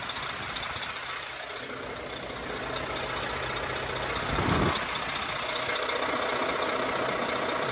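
A truck's diesel engine idling steadily, with one short louder burst of noise about four and a half seconds in.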